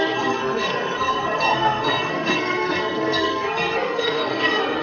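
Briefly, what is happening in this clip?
Hindu temple bell rung over and over in a quick, steady rhythm, its ringing tone carrying on between the strokes, with voices in the background.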